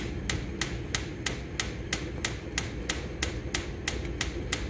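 Gas hob's electric igniter clicking steadily, about three sharp clicks a second, as it sparks to light the burner.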